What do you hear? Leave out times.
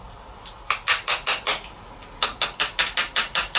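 A Posca paint marker being shaken, its mixing ball clicking inside the barrel. A few clicks start it.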